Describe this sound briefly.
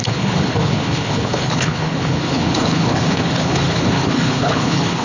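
Indistinct background voices over a steady low hum.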